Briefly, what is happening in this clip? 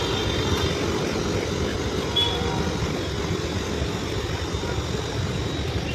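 Steady roadside noise with passing traffic.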